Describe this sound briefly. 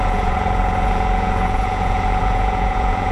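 Motorcycle cruising at a steady speed, heard from a helmet-mounted camera.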